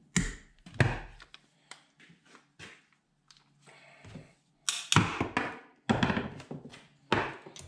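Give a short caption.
Scattered clicks and knocks of metal tools and hydraulic pump parts being handled on a workbench.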